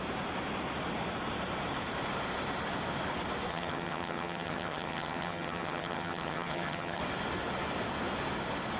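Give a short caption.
Helicopter engine and rotor noise heard inside the cabin in flight: a loud, steady drone with a faint thin high whine running through it.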